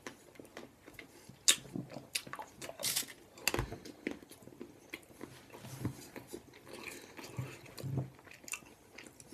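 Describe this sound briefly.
A person eating Cadbury Creme Eggs quickly, biting and chewing. The sound is faint, with irregular short mouth clicks and smacks and a few louder bites.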